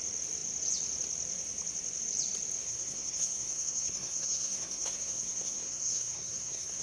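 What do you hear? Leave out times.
A steady, high-pitched insect trill, a fine rapid pulsing.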